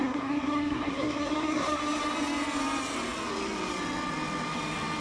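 Radio-controlled racing boat's motor running at speed across the water, a steady high whine that drops in pitch about three and a half seconds in.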